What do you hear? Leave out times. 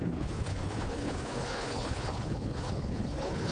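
Heavy wind buffeting on the microphone over the running outboard engine of a D-class inshore lifeboat and water rushing past the hull as it drives through surf.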